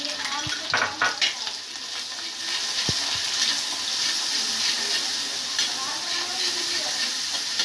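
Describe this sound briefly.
Mixed spice masala sizzling as it fries in hot oil in an iron kadhai, stirred with a metal ladle.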